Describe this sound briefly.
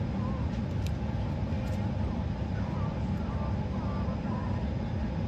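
Airliner cabin noise heard from inside the cabin: a steady low rumble at an even level throughout.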